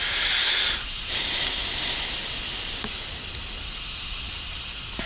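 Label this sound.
breathing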